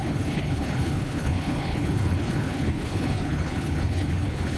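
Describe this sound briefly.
Steady cabin noise inside a Boeing 787-10 taxiing on the ground.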